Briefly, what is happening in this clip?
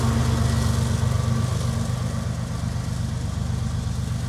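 CSX freight train's diesel locomotive running past with steady engine drone and wheel-on-rail noise, slowly fading as it moves away.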